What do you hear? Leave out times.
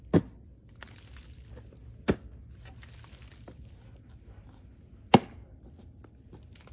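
Steel crampon front points and ice-tool picks striking thin slab ice.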